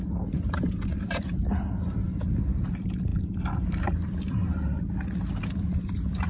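Hands digging and scooping wet mud out of a hole: irregular wet squelches and slaps, several in a few seconds, over a steady low rumble.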